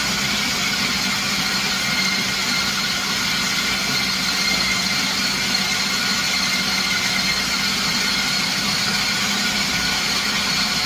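Electric food processor running steadily with a constant hum, grinding frozen pork into a smooth paste for nem nướng.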